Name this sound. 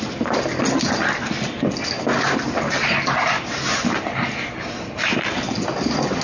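cat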